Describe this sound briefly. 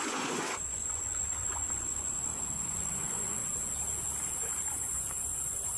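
Shallow stream water trickling and lapping around a wading man's legs.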